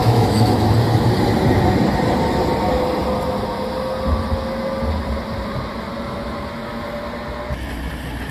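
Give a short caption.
Articulated low-floor electric trams passing on curved track: a rumble of wheels on rail, with thin wheel squeal gliding in pitch as they take the curve.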